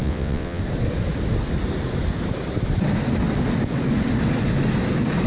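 Loud steady rushing noise, strongest in the low end: wind buffeting the microphone over a small stream's water running over rocks. It cuts off suddenly near the end.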